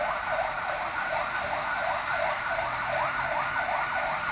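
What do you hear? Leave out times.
Emergency vehicle siren on a fast yelp.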